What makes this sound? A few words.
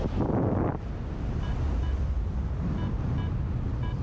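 wind noise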